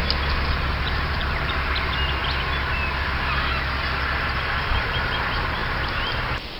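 Scattered short, high bird chirps over the steady hiss and low hum of a trail camera's microphone, all faint; the hiss drops away suddenly near the end.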